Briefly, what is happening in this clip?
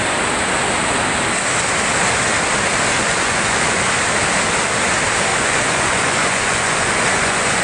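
Fast, swollen river water rushing over a low concrete dam, a steady churning white-water roar.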